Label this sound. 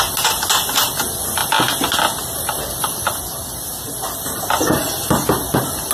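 angle grinder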